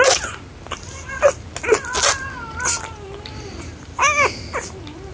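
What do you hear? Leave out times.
Very young beagle puppy whimpering.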